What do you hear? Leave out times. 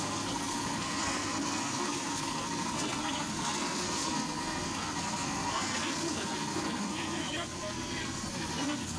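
Fire engine driving, its engine and road noise loud and steady inside the crew cab.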